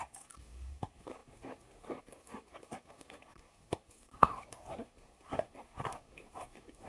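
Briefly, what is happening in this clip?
A block of white chalk being bitten and chewed close to a clip-on microphone: dense clusters of dry, sharp crunches.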